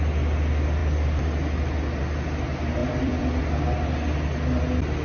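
A loud steady low drone, with faint held tones coming and going above it.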